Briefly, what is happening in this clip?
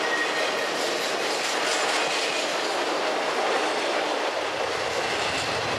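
Intermodal freight train of trailer-laden flatcars rolling past close by: a loud, steady rush of steel wheels on rail, with faint high-pitched wheel squeal now and then.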